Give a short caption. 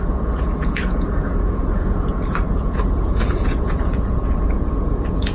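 A man chewing and biting pieces of orange chicken close to the microphone, with many small scattered clicks and crunches of the mouth, over a steady low hum.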